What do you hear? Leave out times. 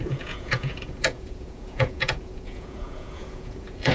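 Small flat-tip screwdriver working the screw terminals on an LTEM-PV communicator's circuit board, tightening them down on the wires: irregular light clicks and taps.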